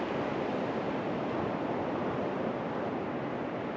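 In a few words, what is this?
surf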